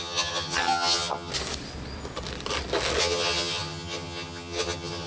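Close-up eating sounds: a sharp clink about half a second in, then bites into toast held in a paper cup, with crunching, crinkling of the paper and chewing.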